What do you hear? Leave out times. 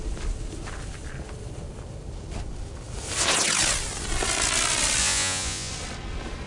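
A Nico Galaxy Copter, a small rising spinner firework, first fizzes faintly on its fuse.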